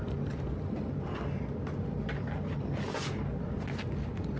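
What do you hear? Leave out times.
Paper and planner stickers being handled: scattered light crackles, rustles and small taps.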